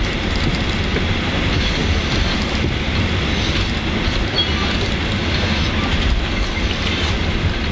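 Boeing 737-800 taxiing, heard from inside the cabin: a steady low rumble of its CFM56-7B engines at taxi power and its wheels rolling over the taxiway.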